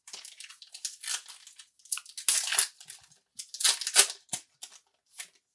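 Shiny foil wrapper of a Topps Star Wars Holocron trading card pack being torn open and crinkled in the hands, in a run of irregular rustling bursts.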